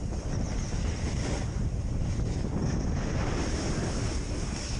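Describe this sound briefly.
Wind buffeting the microphone of a skier's helmet or chest camera on a downhill run, with the hiss of skis sliding over snow underneath. It is loud and steady, dominated by low rumble.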